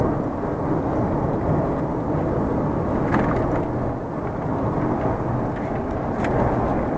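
A vehicle driving along at speed, a steady hum of engine and road noise, with a few faint ticks.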